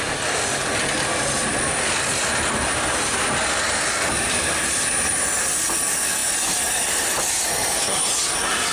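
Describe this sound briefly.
A train running past at close range on the rails.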